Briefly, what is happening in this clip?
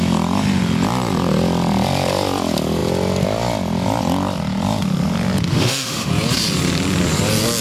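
Enduro dirt-bike engines revving hard as bikes pass one after another, the engine pitch rising and falling with throttle and gear changes.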